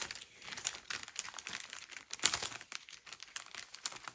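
Plastic packaging crinkling as it is handled, in irregular crackles that die down near the end.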